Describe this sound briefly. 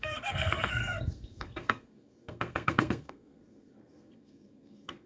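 Steel carving chisels and small gouges cutting into a wooden relief panel by hand: a run of short scraping, clicking cuts, some longer strokes among them. Several short, wavering pitched calls sound in the background.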